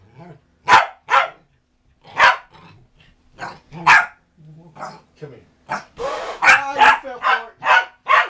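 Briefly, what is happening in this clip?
A corgi barking over and over: sharp, short barks in quick runs of several, with brief pauses between runs.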